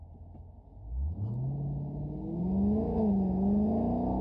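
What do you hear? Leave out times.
Dodge Challenger 392 Scat Pack's 6.4-litre HEMI V8 through a mid-muffler delete with Dynomax Mini Bullet resonators.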